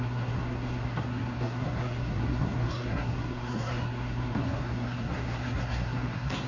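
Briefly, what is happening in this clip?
Steady low machine hum of kitchen equipment at a flat-top griddle.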